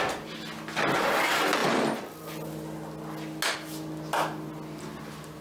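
Old wooden garage door being pushed out of its opening and falling flat onto the driveway: a loud knock at the start, a rushing scrape, then a heavy wooden slam about one and a half seconds in, followed by two sharp knocks. A steady low hum runs underneath.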